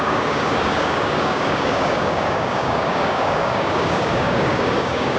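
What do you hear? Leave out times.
Airbus A320-214's CFM56 jet engines running as the airliner rolls along the runway, a loud, steady rush of noise.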